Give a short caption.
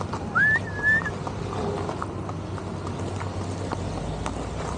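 Horse's hooves clip-clopping on asphalt at a steady walk.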